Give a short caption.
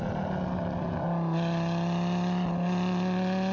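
Audi Sport quattro rally car's turbocharged five-cylinder engine pulling hard, its pitch climbing through each gear and dropping sharply at several gear changes.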